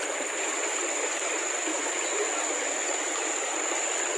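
Shallow river water running steadily over rocks, with a thin, steady high-pitched whine throughout.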